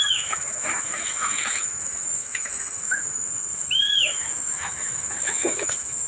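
Two short whistled animal calls, each rising then falling, about four seconds apart, with a faint chirp between them, over a steady high insect buzz. Leaves and fern fronds rustle and crackle now and then as they are picked by hand.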